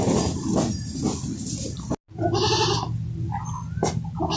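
Goat bleating twice, each call about half a second long.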